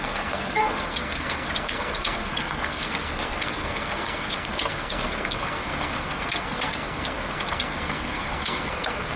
Rain during the night ambiance.